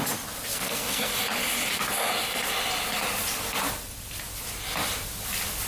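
Footsteps on a wooden floor as a man walks in, a few separate steps heard over a steady hiss-like room noise.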